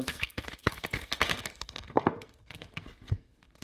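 Tarot cards shuffled by hand: a quick run of papery slaps and rustles, densest in the first two seconds, then a few scattered ones.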